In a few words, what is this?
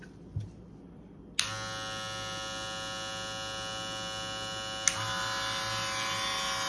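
hair clipper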